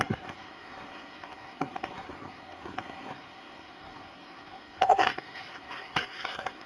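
A paper towel rustling and rubbing against an aluminium Maglite flashlight as its LED head is wiped clean, with scattered light taps and clicks from handling it. A louder run of clicks comes about five seconds in.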